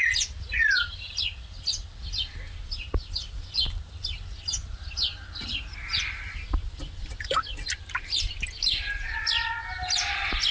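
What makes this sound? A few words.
animal chirping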